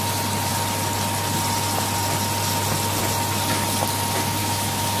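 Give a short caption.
A steady hiss with a constant high hum fills the kitchen throughout. A few faint taps of a knife on a wooden cutting board come through as raw chicken is cut into pieces.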